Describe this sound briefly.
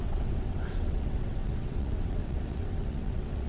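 Cabin noise of a MAN A95 double-decker bus cruising on a highway: a steady low engine and road drone, with a few sharp knocks and rattles.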